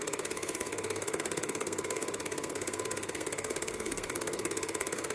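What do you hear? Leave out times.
Film projector running: a steady mechanical clatter of the film transport with hiss, unchanging throughout.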